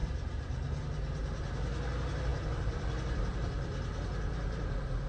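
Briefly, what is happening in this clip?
Ural-375D truck's ZIL-375 V8 petrol engine idling steadily.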